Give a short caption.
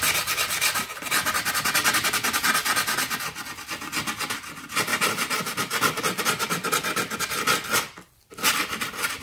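Grip tape along a skateboard deck's edge being sanded by hand, a continuous gritty rasp of rubbing strokes.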